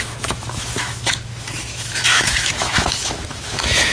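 Paper handling, as of a picture book's page being turned: a faint rustle with a few small clicks scattered through.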